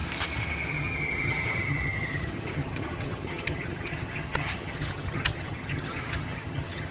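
Forest ambience of insects and birds. A high, rapid trill lasts about two seconds near the start, short rising bird chirps repeat throughout, and there are scattered clicks and rustles of branches.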